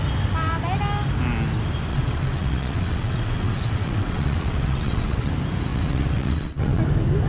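Steady street traffic with motorbikes passing close by on a busy city road, with brief faint voices about half a second in. The sound changes abruptly near the end.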